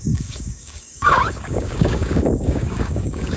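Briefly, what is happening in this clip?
Leafy yeolmu (young radish) greens rustling and crackling as they are tipped from a plastic colander into a plastic basin and worked by hand.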